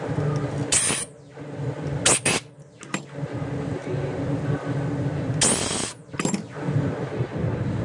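Sandpaper worked by hand over a urushi-lacquered wooden tray after grain filling: five short strokes in three groups, the longest near the middle, over a steady low hum.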